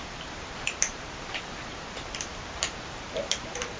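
Kittens moving about in a wire crate: faint, irregular clicks and ticks over near silence.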